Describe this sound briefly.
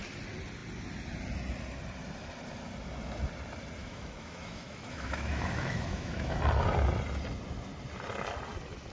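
Off-road vehicle engine running under load on a slippery mountain trail.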